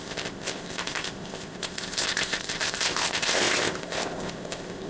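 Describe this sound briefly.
Foil trading-card pack wrappers crinkling and tearing as packs are opened, with stacks of cards being shuffled and flicked through by hand.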